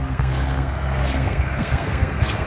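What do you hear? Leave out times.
Diesel farm tractor engine running steadily as it pulls a trolley loaded with about 14 tonnes of sugarcane.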